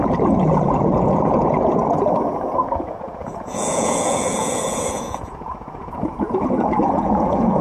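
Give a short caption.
Scuba diver breathing through a regulator underwater.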